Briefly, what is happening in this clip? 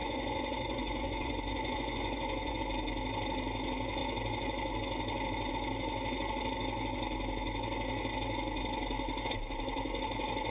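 ATV engine running steadily under load.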